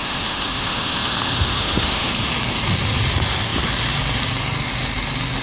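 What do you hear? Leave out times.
Pieces of duck sizzling and crackling in hot fat in a non-stick frying pan.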